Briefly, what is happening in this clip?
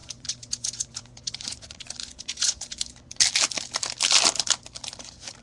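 Trading-card pack wrapper of 2010 Topps Platinum Football being torn open and crinkled by hand: scattered light crackles.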